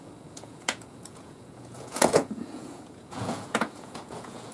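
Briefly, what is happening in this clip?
Scattered clicks, knocks and scuffs of a person moving about and handling things in a small room.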